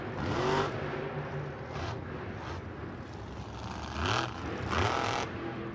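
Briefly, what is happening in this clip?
Monster truck's supercharged V8 engine revving hard in repeated bursts, its pitch rising with each throttle blip, over steady arena noise.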